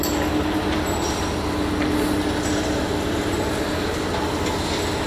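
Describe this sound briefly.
Steady mechanical rumble with a continuous low hum, unchanging throughout, from the machinery of a deep underground railway station.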